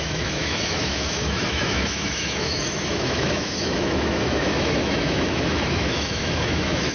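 Covered hopper cars of a freight train rolling past close by, a steady loud clatter of steel wheels on the rails that dips and swells briefly as each car goes by.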